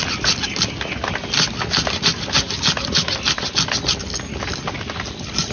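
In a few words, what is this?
knife cutting cabbage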